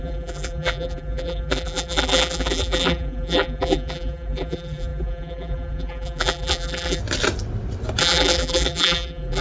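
A spoon scraping the seeds and ribs out of halved jalapeño and serrano peppers on a cutting board, in short scraping strokes. Two sharp clicks stand out near the end.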